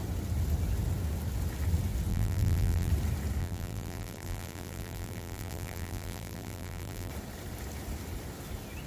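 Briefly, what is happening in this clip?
Steady rain falling on a street and parked cars, a constant hiss.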